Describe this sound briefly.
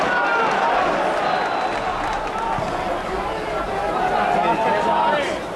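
Football stadium crowd noise: a steady murmur of spectators with a few scattered shouts.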